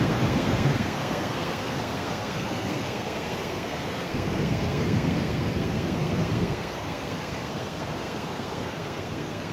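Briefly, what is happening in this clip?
Waterfall's steady rush of falling water, loud and close, with a few deeper surges swelling and fading.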